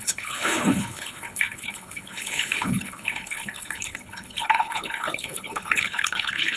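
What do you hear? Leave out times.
Carrot juice trickling and dripping faintly through a small plastic strainer into a plastic jug. One sharp knock late on.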